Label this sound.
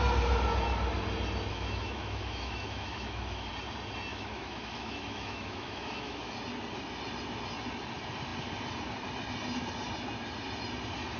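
passenger train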